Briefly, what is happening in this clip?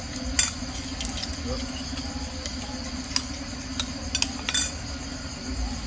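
Scattered light clinks and taps of spoons and dishes during a meal, over a steady chorus of insects and a low rumble.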